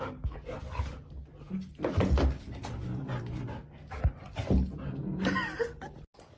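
A dog panting and whining in excitement, with scuffles and knocks, as it lunges at a cat. The sound drops to a few quiet clicks about five and a half seconds in.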